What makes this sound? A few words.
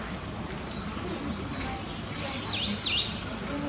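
bird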